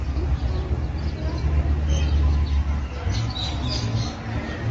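Small birds chirping in short high calls, several in quick succession past the middle, over a low steady rumble.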